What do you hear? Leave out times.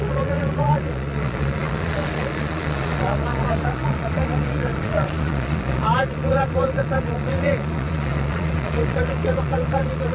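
Truck diesel engine running steadily under load while driving, heard from inside the cab as a constant low drone, with people talking and laughing over it.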